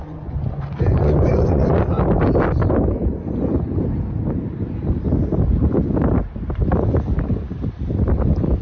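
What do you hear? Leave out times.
Wind buffeting the microphone in gusts: a loud, low rumble that swells and drops unevenly.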